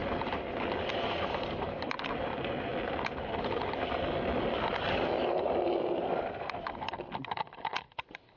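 Drift trike running fast down an asphalt road: a steady rumble of wheels on the tarmac mixed with wind noise. About seven and a half seconds in it quietens sharply, leaving scattered knocks and clicks.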